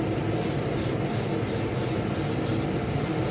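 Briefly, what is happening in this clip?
Graphite pencil scratching on paper as a corkscrew spiral is drawn in quick looping strokes.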